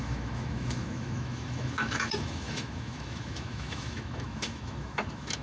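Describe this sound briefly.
Scattered metallic clicks and knocks of hand tools and parts being handled during the power steering pump removal.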